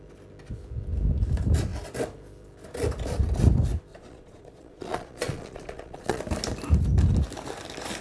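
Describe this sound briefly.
Cardboard shipping box being torn and pulled open by hand, with crinkling of the paper packing inside and several dull bumps from the box being handled.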